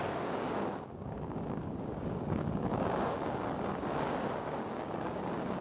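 Wind rushing over a parachutist's camera microphone during descent under an open canopy: a loud, steady rush that dips briefly a little over half a second in.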